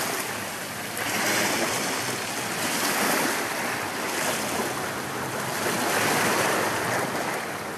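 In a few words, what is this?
sea waves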